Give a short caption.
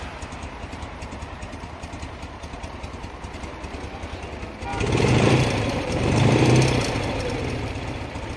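Vintage 1950s BMW boxer-twin motorcycle engine idling steadily with an even mechanical clatter.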